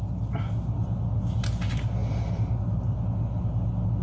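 Steady low room hum, with a few brief rustles and clicks between about half a second and two seconds in as items are handled in a packed box.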